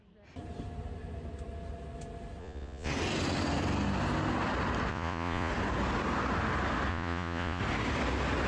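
Road traffic noise: a steady hum of vehicle and road noise, then, after an abrupt cut about two and a half seconds in, the louder, dense noise of heavy traffic on a busy multi-lane city road.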